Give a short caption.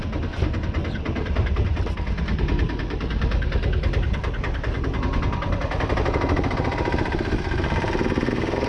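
An engine running steadily close by, with a low rumble and a fast, even beat.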